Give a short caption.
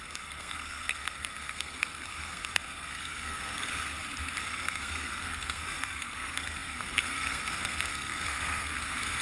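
Steady rush of wind over a GoPro camera's microphone and skis running fast over snow on a downhill descent, with scattered short clicks and knocks.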